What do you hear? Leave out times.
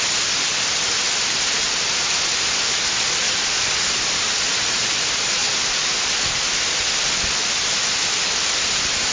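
Man-made waterfall cascading over rockwork into a pool: a steady rush of falling water.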